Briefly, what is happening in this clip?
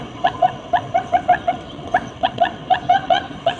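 Barred buttonquail calling.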